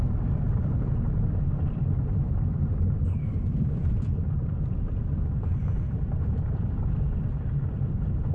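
Steady low rumble of a car driving along a paved road: engine and tyre noise.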